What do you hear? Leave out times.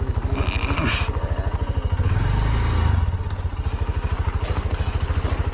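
Honda Shine motorcycle's single-cylinder four-stroke engine running at low revs on a rough dirt trail, its firing pulses evenly spaced.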